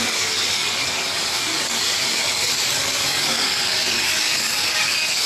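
Steady hissing noise with no clear pitch or rhythm, strongest in the upper range and getting a little louder near the end.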